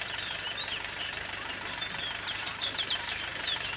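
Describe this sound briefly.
Farm tractor pulling a trolley along a dirt track, its engine running steadily and growing gradually louder as it approaches.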